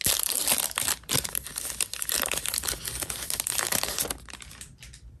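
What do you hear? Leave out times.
Yu-Gi-Oh booster pack wrapper being torn open and crinkled in the hands, with dense crackling in two stretches.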